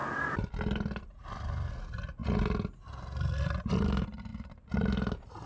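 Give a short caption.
Animal calls.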